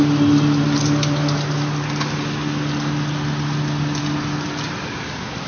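Heavy rain falling, a steady hiss with sharp ticks of single drops hitting close by. A steady low hum runs underneath and stops about four and a half seconds in.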